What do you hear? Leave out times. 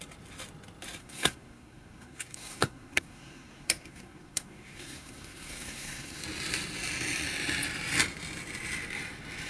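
Foam being scraped and cut along a steel ruler.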